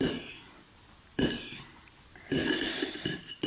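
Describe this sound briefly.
Metal fork clinking and scraping against a ceramic plate while twirling and lifting noodles: a few sharp clinks.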